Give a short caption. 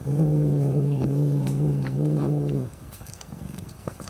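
Domestic cat growling low and steadily over the mouse it is eating.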